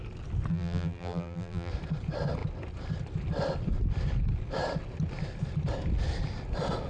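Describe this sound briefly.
Mountain bike being pedaled uphill on a dirt trail.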